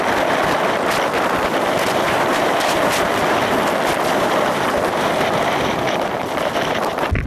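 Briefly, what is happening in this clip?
Wind noise on a helmet-mounted action camera and skis scraping over hard-packed snow on a fast downhill run. The audio is fast-forwarded.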